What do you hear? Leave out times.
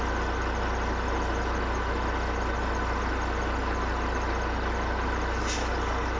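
Heavy truck's diesel engine idling in neutral, heard inside the cab as a steady deep hum, with a few sharp clicks.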